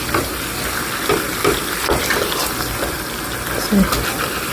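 Milkfish sizzling in a nonstick saucepan as its sour broth cooks down and the dish is almost done. A wooden spatula turns and lifts the fish, giving a few scattered light knocks and scrapes against the pan over the steady sizzle.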